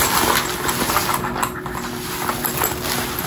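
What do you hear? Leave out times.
Zippers of an Under Armour Loudon crossbody bag being pulled open, with rustling and handling of the bag's fabric and straps.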